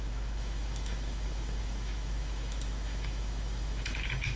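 Computer keyboard and mouse clicks: a few isolated clicks, then a quick run of keystrokes about four seconds in as a new dimension value is typed. A steady low electrical hum runs underneath.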